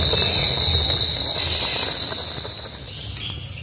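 Cucumber and sugar syrup bubbling at a rolling boil in a metal pot, with crickets trilling steadily for the first second and a half. Near the end a few birds chirp.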